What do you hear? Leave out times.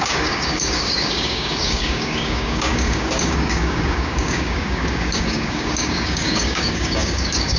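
Outdoor ambience.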